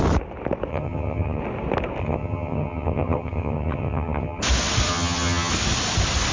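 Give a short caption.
Splash-pad water jets spraying close to the microphone.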